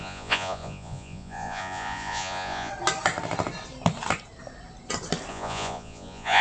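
A metal spoon clinking and scraping against a stainless steel bowl as food is mixed. A rooster crows about one and a half seconds in and again near the end.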